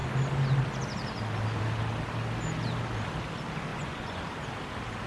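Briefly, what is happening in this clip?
Outdoor ambience of small birds giving scattered short chirps.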